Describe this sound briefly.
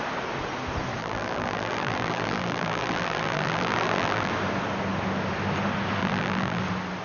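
Wind and surf at the shore.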